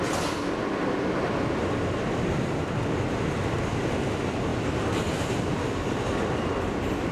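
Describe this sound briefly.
Inside a New York City Subway R160 car as the train runs along the line: a steady, even noise of wheels on rail and the moving car body.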